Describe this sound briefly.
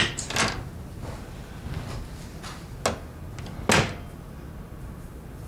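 A door being opened and closed.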